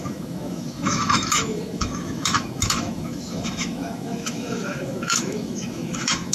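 Metal support arms and feet of a portable gas camping stove being folded shut by hand: a series of sharp, irregularly spaced metal clicks.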